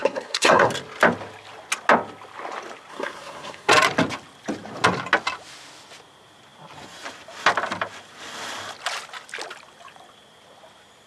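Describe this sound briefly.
A hooked catfish being landed at a boat's side.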